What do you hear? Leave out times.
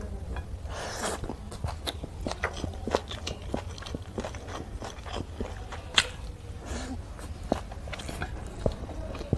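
Close-miked eating of spicy stir-fried chowmein noodles and raw green chillies: chewing and crunching with many sharp, wet mouth clicks at an irregular pace.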